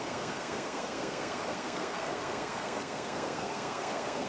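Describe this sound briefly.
A small waterfall cascading over rocks, with its water rushing steadily and without a break.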